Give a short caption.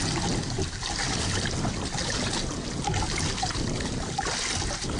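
Choppy sea water slapping and splashing against the hull of an outrigger boat, with wind buffeting the microphone.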